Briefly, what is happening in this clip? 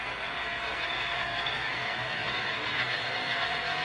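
HO scale model train with sound-decoder CSX diesel locomotives passing close by: the diesel engine sound from the models' speakers mixes with the rolling of the wheels on the track.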